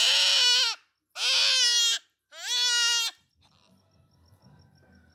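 A young goat bleating loudly three times, each call about a second long, in distress while restrained on the ground for an operation. Faint low rustling follows the last call.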